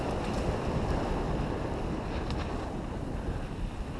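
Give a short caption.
Wind rushing over the microphone of a mountain bike's on-board camera.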